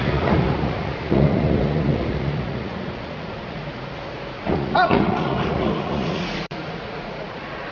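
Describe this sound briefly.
Echoing indoor diving-pool hall with divers hitting the water.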